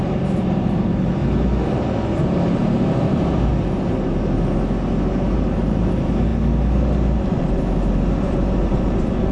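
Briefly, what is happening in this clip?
Mercedes-Benz Conecto city bus heard from inside the cabin, its OM936 straight-six diesel with Voith automatic gearbox under load.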